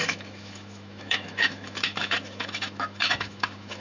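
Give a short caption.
Small metal parts of a Feuerhand Nr. 75 Atom storm lantern being handled during restoration: scattered light clinks and clicks.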